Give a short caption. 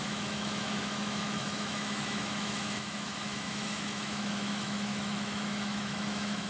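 Claas Lexion 7500 Terra Trac combine harvester threshing soybeans, its engine and threshing machinery running steadily under load.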